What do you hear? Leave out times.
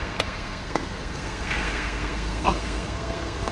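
A tennis ball bounced on the court before a serve.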